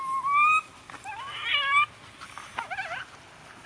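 Infant macaque crying: three high, rising cries. The first two last under a second each and the third is shorter and wavering.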